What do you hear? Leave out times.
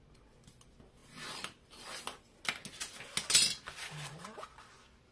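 Sheet of white cardstock rubbing and scraping on a cutting mat as it is handled and folded, with a metal ruler moved aside; a run of scrapes.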